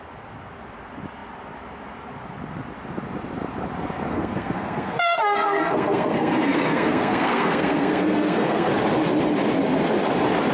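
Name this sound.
train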